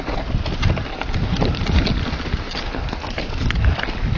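Mountain bike descending a rocky trail: wind buffeting the microphone over a dense clatter of tyres rolling over loose stones and the bike rattling.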